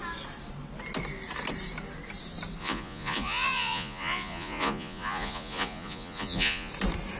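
Sharp clicks, about seven at irregular intervals, some in pairs half a second apart, from the Opel Vectra B's steering-column light and turn-signal stalk being flicked to test its repaired switch contacts. Birds chirp faintly in the background.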